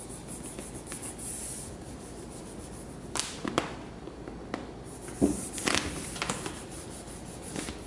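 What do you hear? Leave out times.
Hands rubbing and smoothing a printed vinyl wrap sheet flat, with irregular rustles, crinkles and small taps as the sheet is pressed and lifted.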